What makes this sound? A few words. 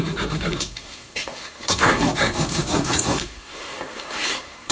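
ink brayer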